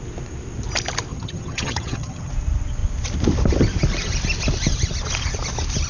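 Water sloshing and splashing around a fishing kayak, with low rumble on the microphone. It gets louder and busier about two and a half seconds in, with several short thuds and splashes.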